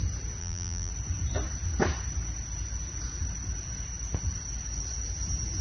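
Steady, high-pitched insect chorus, one shrill tone with fainter higher ones above it, over a low rumble; a few faint taps about one and a half and four seconds in.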